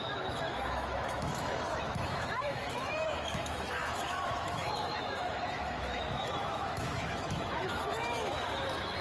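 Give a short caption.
Indoor volleyball rally in a large hall.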